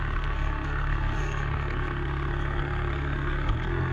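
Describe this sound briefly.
An RC model tug's drive motor humming steadily on board as the boat cruises, heard through a camera mounted on its deck.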